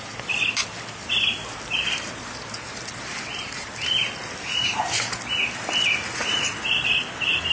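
A bird chirping over and over in short, high notes, settling into a quick, regular run of about three chirps a second near the end. A single sharp click about half a second in.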